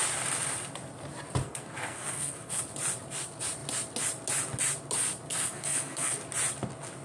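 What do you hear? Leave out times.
Disinfectant being sprayed onto a tabletop.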